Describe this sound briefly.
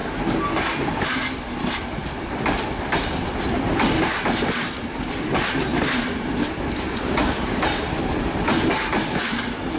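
Thello night train's passenger coaches rolling past behind a BB 36000 electric locomotive: a continuous rumble of wheels on rail with many sharp clacks over the rail joints.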